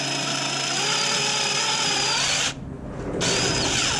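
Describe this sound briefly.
Cordless drill with a 15/64-inch bit boring into the aluminium body of a Holley 4412 carburetor, drilling out stripped threads for a HeliCoil insert. A brief blip of the trigger.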